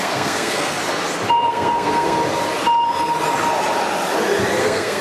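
Several radio-controlled 2WD buggies racing: a steady mix of motor and tyre noise with faint rising whines as cars accelerate, and a steady high tone that sounds twice for about a second.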